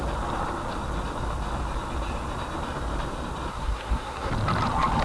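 Steady, loud low rumble of a car driving, recorded by a dashcam inside the cabin. Near the end, a steady high-pitched tone begins over it.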